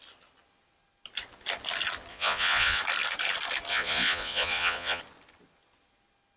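Kadhai of onion and spice masala frying in hot oil: a dense run of rapid crackles and clicks for about four seconds, stopping abruptly.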